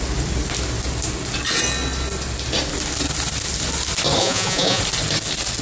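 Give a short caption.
Chopped onions and green chillies sizzling in hot oil in a metal kadai while a wooden spatula stirs them.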